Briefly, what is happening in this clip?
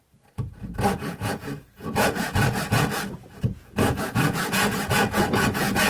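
Hand backsaw cutting into a pine board held in a vise, with quick, even back-and-forth strokes, sawing the sides of a notch for a joint. It comes in several runs.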